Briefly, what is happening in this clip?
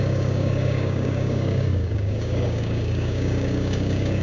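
ATV engine running steadily while riding along a rough trail.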